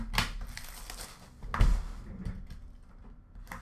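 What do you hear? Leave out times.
Trading-card box and pack wrappers being opened.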